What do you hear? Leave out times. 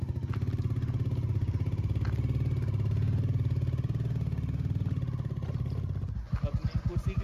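Royal Enfield motorcycle engine running with a steady, even beat as the bike pulls away and climbs a short, steep gravel slope, growing a little fainter as it moves off.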